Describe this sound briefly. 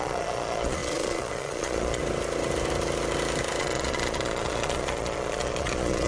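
Small gas engine of a 25-ton YardMax hydraulic log splitter running steadily while it splits maple rounds.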